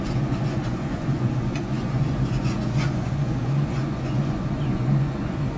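Steady low mechanical hum, like a running motor or fan, with a few faint ticks over it.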